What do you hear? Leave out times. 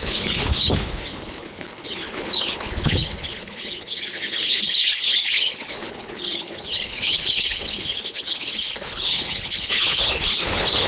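A large flock of budgerigars chirping and chattering continuously, with wings flapping as the birds take flight, startled by a catching net sweeping through the aviary.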